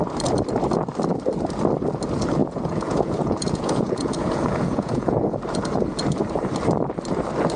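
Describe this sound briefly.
A bike with suspension rolling down a rocky trail: tyres crunching over loose rock and the frame and parts rattling, with many small knocks and clicks throughout.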